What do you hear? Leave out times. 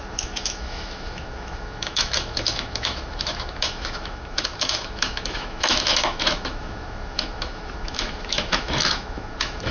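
Irregular small clicks and taps of plastic star knobs, bolts and a plastic featherboard being handled and fitted to an aluminium router-table fence.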